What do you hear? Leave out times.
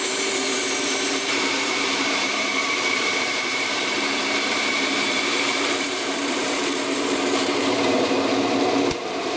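A bandsaw runs and cuts through a stack of polycarbonate plates, a steady motor whine under a loud cutting hiss.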